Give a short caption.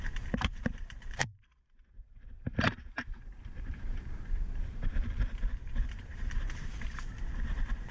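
A mountain bike rolling over a stony singletrack: steady rumble of wind and tyres on the microphone with rattling from the bike.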